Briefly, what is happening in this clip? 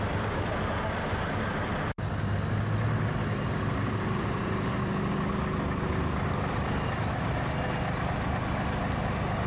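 Heavy truck diesel engines running steadily at low revs as tractor units roll slowly past.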